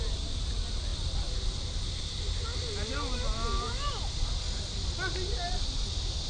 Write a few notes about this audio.
Cicadas and Birds sound, Near the airport runway, take off, Many people are watching the plane